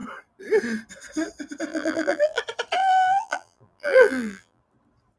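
A man laughing hard: a run of rapid ha-ha pulses, a high held squeal, and a falling cry that ends it about four and a half seconds in.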